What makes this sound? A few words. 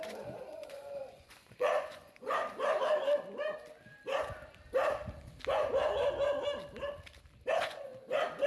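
dog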